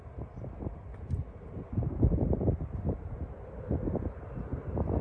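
Wind buffeting the microphone in uneven gusts, with faint indistinct voices in the background.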